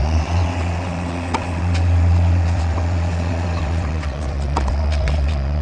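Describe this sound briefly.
Tennis balls struck with rackets during a rally on a clay court.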